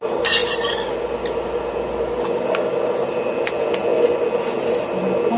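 Metal kitchen tongs clicking and scraping against a nonstick frying pan as a tortilla is pressed and turned, with a cluster of sharp clinks just after the start and single clicks about once a second after. A steady hum runs underneath.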